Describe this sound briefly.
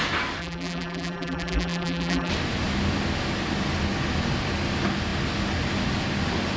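Vinyl heat sealer with turntable running on a workshop floor: a steady mechanical drone with a constant low hum.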